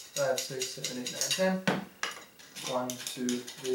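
Hand file rasping back and forth on the edge of a sheet-metal plate, about three quick strokes a second with a short pause midway, the thin plate ringing with each stroke. The plate is being filed wider because the linear rail still catches in it.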